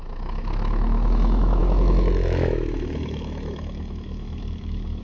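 Single-engine Cessna 172 propeller plane passing low overhead at full power during a banner pickup. Its engine and propeller noise swell to a peak about one and a half seconds in, drop in pitch as it goes by, then fade.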